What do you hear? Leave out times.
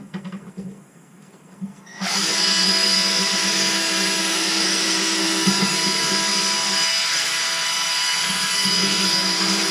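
Cordless drill boring pilot holes into wood through a metal bracket.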